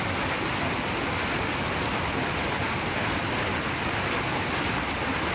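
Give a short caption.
Heavy rain falling on dense foliage and leaves, a steady even hiss of rain.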